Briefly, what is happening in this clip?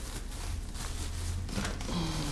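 Rustling handling noise from a hand-held camera being moved about.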